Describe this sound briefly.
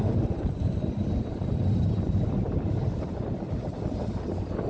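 Blackpool boat tram running at speed on the tramway, its rumble mixed with strong wind noise over the open car. The noise holds steady.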